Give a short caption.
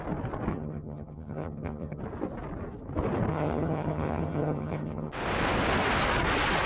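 Gusty wind buffeting the camera microphone, a rough rumbling noise that swells and falls in gusts.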